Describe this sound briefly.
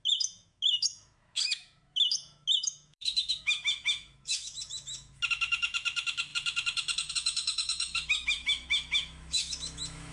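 Long-tailed shrike singing.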